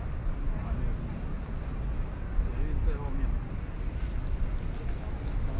Gongming St., New Taipei City - walking in the Street
Walking through the mall during holidays, Tourists from all over, Binaural recordings, Zoom H6+ Soundman OKM II